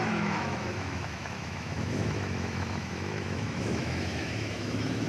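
A vehicle's engine revving as it pulls out of a flooded stream crossing, dying away in the first half-second. After that, the steady rush of fast-flowing muddy floodwater, with the engine faint underneath.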